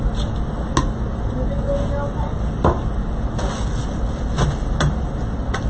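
A few light, sharp knocks and clicks as ribbon spools are picked up and set down on a craft cutting mat, the loudest about three seconds in, over a low steady room hum.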